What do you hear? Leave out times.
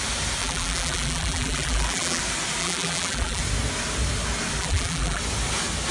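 High-pressure water jet from a pressure-washer wand hissing steadily as it is sprayed onto a dirt-clogged evaporator coil, with a low rumble beneath.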